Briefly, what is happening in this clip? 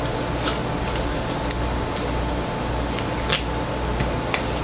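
Hands opening a taped cardboard shipping box, played back sped up: scattered clicks, scrapes and rustles of cardboard and tape over a steady low hum.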